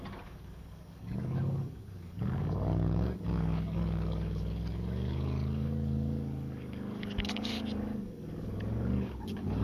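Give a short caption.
Nissan Q45's VH45DE V8 engine revving up and falling back over and over as the car drifts on dirt.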